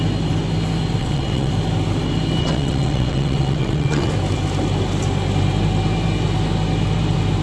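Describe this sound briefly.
Log truck's engine running steadily to drive its hydraulic log-loader crane, a constant hum with a thin high whine over it and a few faint knocks.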